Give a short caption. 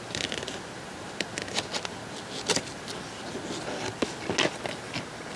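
A plastic DVD case and its cardboard slipcover being handled.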